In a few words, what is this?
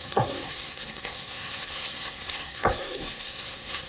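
skillet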